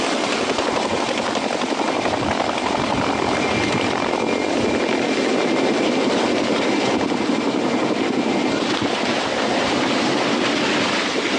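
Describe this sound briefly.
Helicopter running at full power close by: a dense rotor chop with a high steady turbine whine.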